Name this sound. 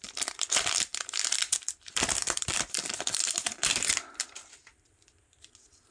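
booster pack wrapper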